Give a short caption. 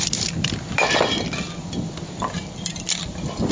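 Aerosol spray paint cans hissing in short bursts, spraying paint onto a stencil.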